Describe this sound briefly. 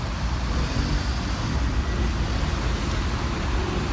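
Buses and cars idling and creeping through a congested junction, engines running steadily.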